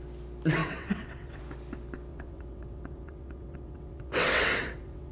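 A man's short burst of laughter, then faint quick ticking, and a long breathy sigh a little past three and a half seconds in.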